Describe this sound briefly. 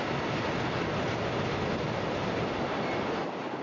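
Freight train of pressurised gas tank wagons rolling past on a curve: a steady rumble and rattle of wheels on the rails.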